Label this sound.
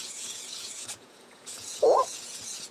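toy robot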